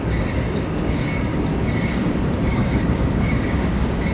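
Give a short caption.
Norfolk Southern freight locomotive's horn sounding the grade-crossing pattern.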